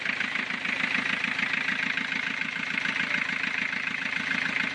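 Toyota 2C four-cylinder diesel engine idling steadily with an even, rhythmic beat, freshly started for a test run after a water pump replacement.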